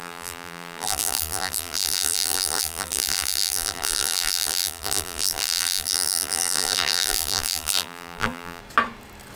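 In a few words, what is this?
screwdriver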